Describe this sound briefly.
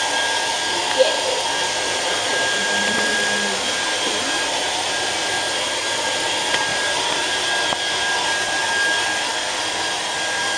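Handheld hair dryer running steadily: a constant rush of air with a steady high motor whine over it.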